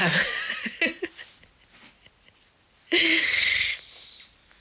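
A woman's breathy, wheezy laugh at the start, then a long breathy exhale about three seconds in.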